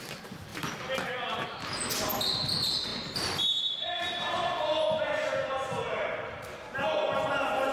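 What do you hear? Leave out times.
A basketball bouncing on a hardwood gym floor, sharp knocks again and again, echoing in a large hall.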